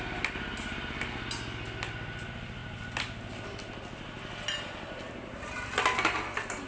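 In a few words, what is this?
engine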